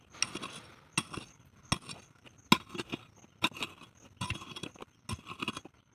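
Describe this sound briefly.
A short-handled hoe chopping and scraping into stony soil.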